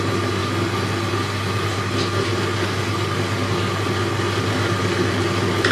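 Steady low mechanical hum, like a motor running, with a few light scrapes of a spatula stirring the potato and eggplant curry in the metal pan, one about two seconds in and one near the end.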